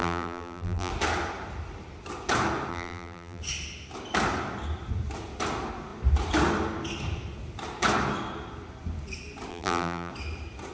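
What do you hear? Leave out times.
Squash rally.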